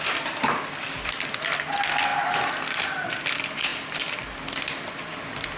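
Pot of rice porridge with mushrooms at a rolling boil, its bubbles popping in quick, irregular crackles.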